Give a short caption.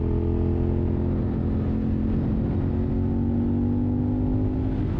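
Aprilia Tuono V2's V-twin engine heard from on board while riding, its pitch climbing under acceleration and dropping back again and again through the bends.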